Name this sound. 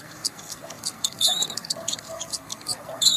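bird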